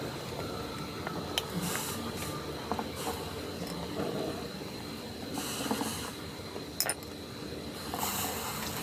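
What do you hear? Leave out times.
Scored chestnuts roasting on a wire grill over charcoal: a soft, steady sizzle and hiss with scattered crackles. Occasional sharp clicks come from metal tongs setting and turning the chestnuts on the grill mesh.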